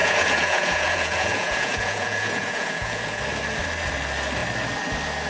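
Countertop kitchen robot (blender) running at high speed, puréeing calçots, nuts and broth into a cream: a steady whir with a steady high whine on top.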